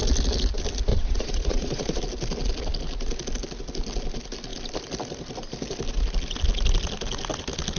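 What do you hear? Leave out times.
Garden Weasel cultivator's spiked metal tines rolled and scraped back and forth through dry dead grass and soil. It makes a dense, continuous run of small scratching, rattling clicks.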